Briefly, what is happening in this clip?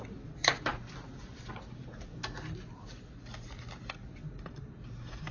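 Scissors snipping through paper as a printed image is cut out: irregular short snips, in small clusters.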